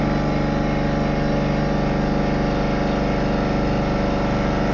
Binckhorst, Laak, The Netherlands - airco fans
airco machines recorded with sennheiser me-66 and computer
13 March 2012, 17:30